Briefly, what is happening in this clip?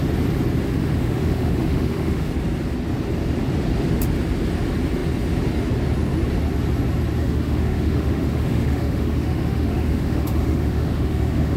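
Semi truck's diesel engine and tyres, a steady low drone heard inside the cab while cruising at highway speed.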